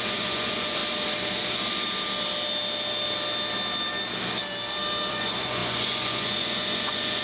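Steady mechanical whir with a thin high whine running under it, even throughout, with no distinct knocks.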